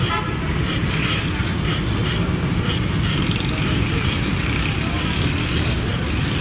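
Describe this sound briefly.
Street traffic running steadily with a low rumble and background voices.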